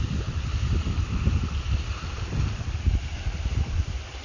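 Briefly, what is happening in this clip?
Wind buffeting the microphone in uneven low gusts, over a faint steady hiss of wind-driven waves on the reservoir shore.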